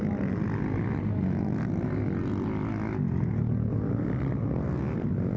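Small-wheel motocross dirt bike engines running on the track, a loud, steady buzz of overlapping engine tones.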